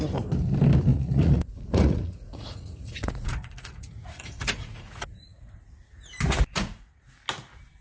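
Keys jangling and a key clicking in a front-door deadbolt as it is unlocked, with a thump about one and a half seconds in and two louder knocks near the end from the lock and door.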